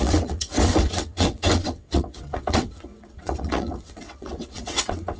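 Thin wooden back panel being fitted into a dresser's frame: a string of irregular wooden knocks as it is pushed and worked into place.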